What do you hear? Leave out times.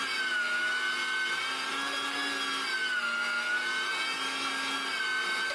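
Electric meat grinder's motor running under load as pike fillet and pork fat are fed through it, a loud steady whine whose pitch sags slightly now and then.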